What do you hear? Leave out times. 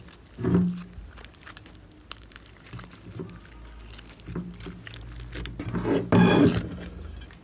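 Glossy slime mixed with blue glitter being kneaded, stretched and folded by hand: irregular sticky clicks and pops.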